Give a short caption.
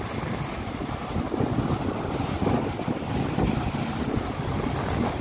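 Rough sea surf breaking and washing over rocks and a concrete tetrapod breakwater, with strong wind buffeting the microphone.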